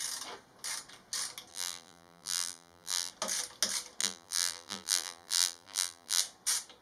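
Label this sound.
ratchet wrench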